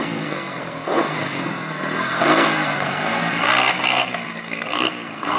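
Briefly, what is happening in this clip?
Sport ATV engine revving hard in repeated surges as the quad climbs and turns around a dirt berm.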